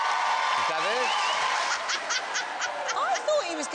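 Studio audience laughing and applauding, fading about a second in. Then a person laughs in a run of short, quick bursts.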